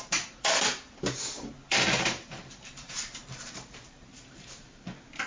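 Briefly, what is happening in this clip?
Irregular clicks and light clanks of small metal card tins being handled: lids opened and shut, tins set down and stacked on a glass counter.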